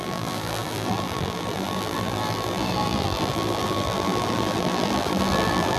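Wengernalpbahn rack-railway train running, a steady rumble with a faint steady hum above it, growing gradually louder.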